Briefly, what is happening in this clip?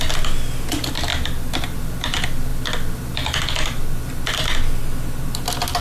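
Typing on a computer keyboard: short bursts of rapid key clicks with pauses between them.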